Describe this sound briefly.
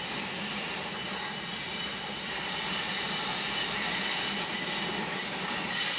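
Freight train cars rolling past: a steady rumble of steel wheels on rail.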